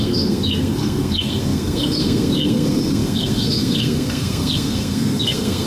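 A small songbird chirping over and over in short, high, down-slurred notes, about two or three a second, over a low, steady background rumble.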